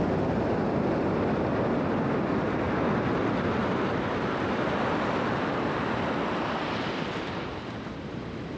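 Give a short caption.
Ocean surf.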